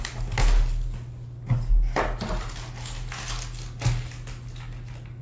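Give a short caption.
Hands opening cardboard trading-card boxes and handling them on a table: irregular knocks, taps and rustles, over a steady low hum.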